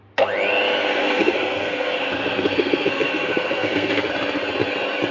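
Electric hand mixer switched on about half a second in, its motor whirring up to speed and then running steadily while its twin beaters whip a mixture of cream, mango puree and condensed milk, with an uneven churning rattle from the beaters in the bowl.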